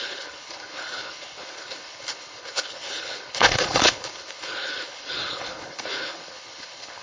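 Playing and landing a hooked hampala on a light baitcasting rod. Faint sounds repeat about twice a second. About halfway through comes a loud cluster of three or four sharp knocks or splashes, and there is one smaller knock near the end.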